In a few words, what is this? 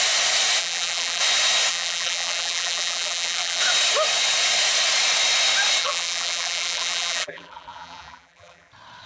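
hair dryer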